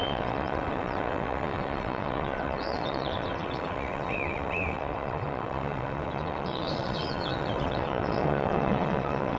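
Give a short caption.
Small birds chirping and singing over a steady background rumble.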